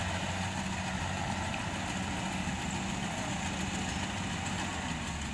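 Rice combine harvester running steadily in the paddy, its engine and machinery giving a low, even hum that fades slightly near the end as it moves off.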